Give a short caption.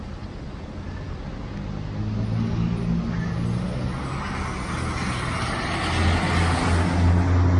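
Road traffic: a motor vehicle passes close by.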